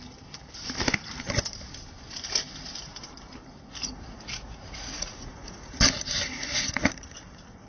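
Dry twigs and brush crackling and rustling as someone pushes through dense scrub, in irregular snaps with the loudest a little after six seconds.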